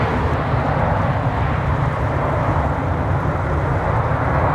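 Four jet engines of a Boeing 747 freighter rolling along the runway: a loud, steady low rumble with a broad roar over it.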